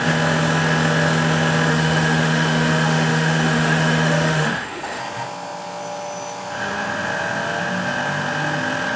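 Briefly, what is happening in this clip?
Tormach 8L CNC lathe running as it machines a brass bearing: a steady electric whine and hum.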